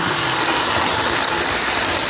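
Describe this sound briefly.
Electric model train running along sectional track.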